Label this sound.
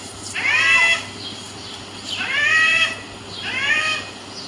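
cat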